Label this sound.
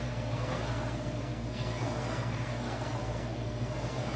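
weight machine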